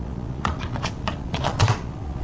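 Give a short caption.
Computer keyboard being typed on in short irregular clusters of key clicks, with pauses between them, over a faint steady low hum.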